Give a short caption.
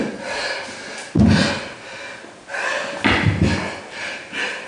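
A person doing burpees on a hardwood floor.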